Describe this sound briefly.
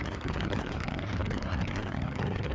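Strong, steady wind blowing across the microphone: a loud, deep rush with hiss over it, with no let-up.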